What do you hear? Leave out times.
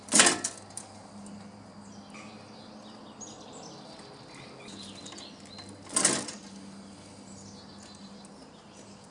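Stiff electrical cable and copper wire being handled and bent at a plastic electrical box: three short, loud rustling scrapes with faint clicks between them, over a steady low hum.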